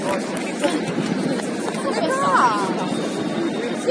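Indistinct voices of players and people at the pitch-side talking and calling over one another, with one higher, bending call about two and a half seconds in.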